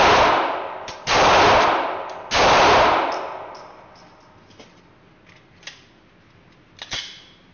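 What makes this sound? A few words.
pistol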